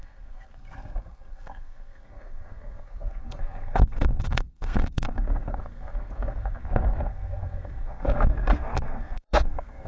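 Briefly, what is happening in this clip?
Underwater sound picked up by a spearfisher's camera: a low rush of water against the housing with a faint steady hum, broken by scattered knocks and louder rushing bursts.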